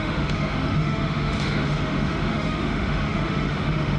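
Steady mechanical hum and hiss of room machinery, with a thin, even tone held above it.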